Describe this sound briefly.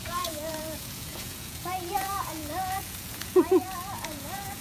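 Chicken on foil over open flames in a round barbecue grill, sizzling steadily with scattered sharp crackles from the fire.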